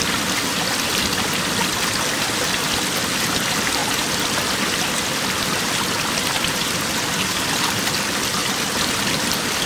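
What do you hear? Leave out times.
Mountain waterfall pouring down a rock face: a steady, even rush of falling water.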